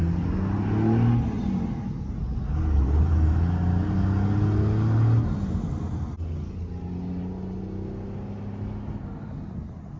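Second-gen Dodge Ram's 24-valve Cummins diesel, stock except for an aftermarket exhaust, pulling hard through the gears, heard from inside the cab. The revs climb twice with a shift between, then settle to a steadier cruise near the end.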